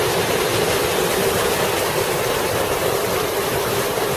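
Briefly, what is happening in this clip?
Waterfall pouring into a rocky river pool: a steady, even rush of water.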